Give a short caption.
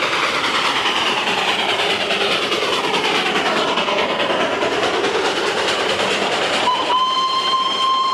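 Darjeeling Himalayan Railway narrow-gauge steam train running, with two whistle blasts.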